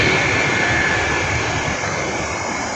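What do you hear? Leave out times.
A propeller or jet aircraft passing overhead.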